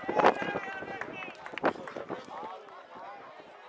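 Men shouting on a football pitch, loud in the first couple of seconds and then fainter, with one sharp knock about two seconds in.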